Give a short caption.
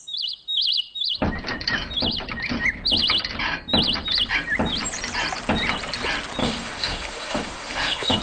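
Small bird chirping in quick repeated calls, broken by three sharp knocks.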